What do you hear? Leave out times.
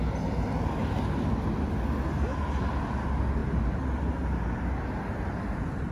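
Road traffic at a wide multi-lane junction.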